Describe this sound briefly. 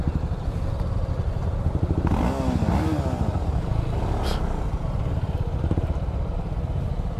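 Motorcycle engine running steadily at low speed as the bike rolls slowly, with other motorcycles running close by.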